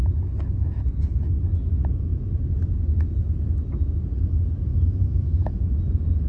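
Steady low rumble of a vehicle riding through town streets, heard from on board, with a few faint clicks and rattles.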